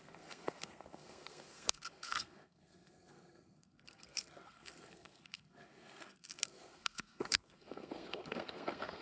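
Close handling noise of a landed leerfish hanging from a lip-grip with the lure in its mouth: scattered sharp clicks, scrapes and crunches as fish and gear are turned in the hand. It goes quieter for a couple of seconds after about two seconds in and gets busier near the end.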